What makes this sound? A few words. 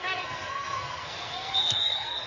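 ball bounce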